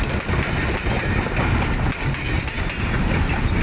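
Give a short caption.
Freight train wagons rolling past close by, their steel wheels clattering over the rails in a steady, continuous rumble.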